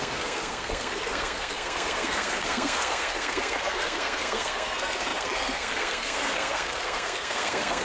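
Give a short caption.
Ocean surf.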